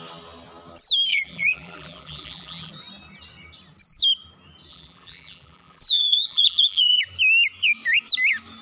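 Oriental magpie-robin singing loud, clear whistled phrases: a falling whistle about a second in, a short phrase near the middle, then a quick run of varied whistled notes for the last few seconds.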